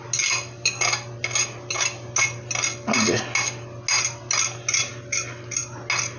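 Metal fork scraping and tapping against a small plate, a quick irregular run of light clinks as salt is knocked off into a bowl of ground beef.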